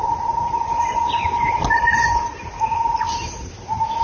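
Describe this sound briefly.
A baby macaque crying.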